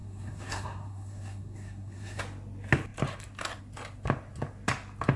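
Fork mashing bananas in a bowl: irregular clicks and taps of the fork against the bowl, starting about three seconds in, over a steady low hum.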